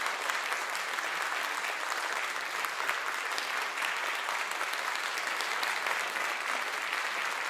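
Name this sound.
applause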